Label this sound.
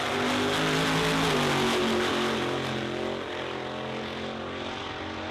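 dragster engine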